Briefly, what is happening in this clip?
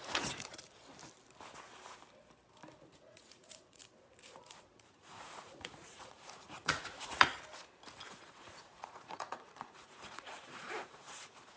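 Irregular rustling, clicks and knocks of hands working at a bike, pulling a plastic zip tie and handling a fabric bag.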